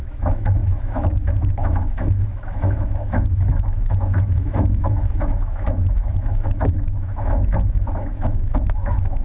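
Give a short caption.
Outrigger canoe crew paddling at race pace: repeated paddle splashes and water rushing past the hull, over a heavy rumble of wind on the microphone.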